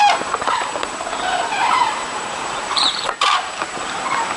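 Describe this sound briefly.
A flock of common cranes calling in flight.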